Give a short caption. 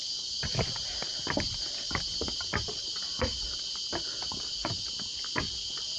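Steady, high-pitched chorus of tropical forest insects.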